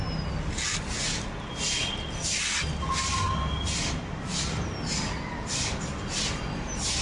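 Rhesus macaque biting and chewing watermelon: short wet crunches about once a second, over a low steady rumble.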